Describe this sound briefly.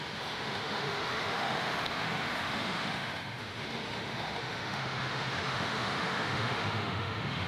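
Sea waves breaking and washing on the shore.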